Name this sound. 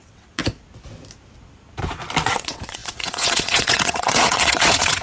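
foil wrapper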